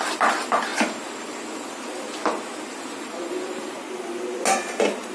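Stainless steel bowl clinking and knocking as idli batter is stirred in it: a quick run of clinks at the start, one more in the middle and two near the end, with faint scraping of the batter between.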